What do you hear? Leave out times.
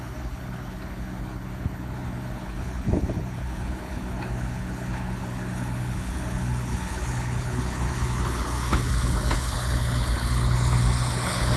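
Class 170 Turbostar diesel multiple unit passing close. Its underfloor diesel engines give a loud, steady hum that grows as the train nears.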